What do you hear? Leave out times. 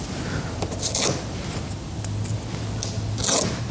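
Pieces of paper being pulled off from around a car headlight: four short, faint crinkling rustles at uneven gaps.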